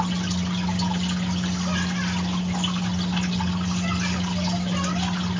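A steady low hum at an even level, with faint scattered higher sounds over it.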